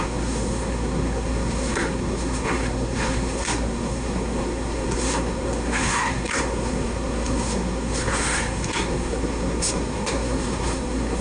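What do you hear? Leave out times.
Tarot cards being dealt from the deck and laid down one by one on a cloth-covered table: scattered light taps and clicks, some with a brief sliding swish, over a faint steady hum.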